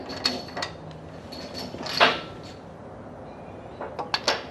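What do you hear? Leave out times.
Small metallic clicks and clinks of steel bolts being handled and threaded by hand into the main bearing caps of a Nissan TD42 diesel engine block.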